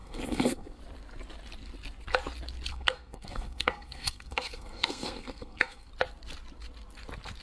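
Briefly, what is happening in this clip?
Close-miked eating sounds of someone chewing soft mapo tofu and rice: wet chewing, lip smacks and many short clicks. A wooden spoon stirs and scrapes in a metal bowl now and then.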